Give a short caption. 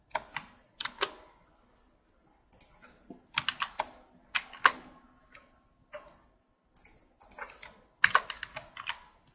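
Computer keyboard keys and mouse buttons clicking in irregular short clusters, a few clicks at a time with pauses between.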